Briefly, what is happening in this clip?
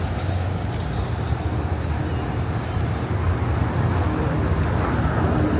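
Outdoor street ambience: a steady rumble of passing road traffic with faint voices mixed in.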